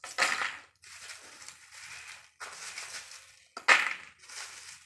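Lumps of charcoal being handled and dropped into a plastic plant pot, rustling and crunching, with two louder clatters about half a second and about four seconds in.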